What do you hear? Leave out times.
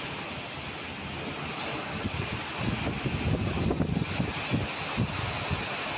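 Heavy monsoon rain pouring steadily onto a flooded concrete yard and foliage, a loud even hiss.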